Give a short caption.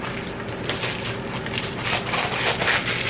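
Shipping packaging being handled and torn open: a run of crinkling and crackling with a few sharper snaps.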